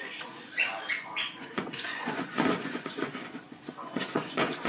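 Spoon clinking and scraping against a glass bowl as thick brownie batter is stirred fast, in a run of irregular knocks a few times a second.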